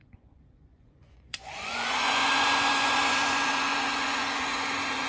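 Heat gun switched on about one and a half seconds in: its fan spins up within half a second to a steady rush of air, with a low hum and a thin whine, blowing on heat-shrink tubing over soldered wires.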